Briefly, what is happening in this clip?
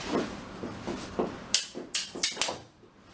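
Knee hockey play: softer knocks and scuffles.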